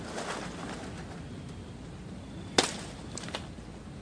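A homemade PVC picking pole working in tree branches: a soft rustle of twigs and leaves, then a sharp snap about three seconds in, followed by two smaller clicks.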